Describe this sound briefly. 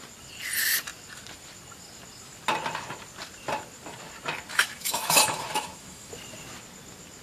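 Clicks and light metallic clatter as a portable butane camping stove with a windscreen is handled and a gas canister is fitted into it.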